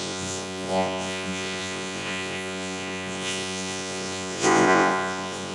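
Rice frying in a pan with chicken and onions, sizzling steadily as the grains are sweated until glassy before liquid goes in. A ringing metal clang about three-quarters of the way through.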